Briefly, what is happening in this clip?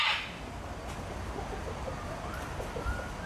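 Scarlet macaw giving two short, harsh squawks.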